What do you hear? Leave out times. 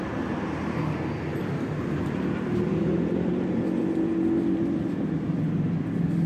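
Street traffic.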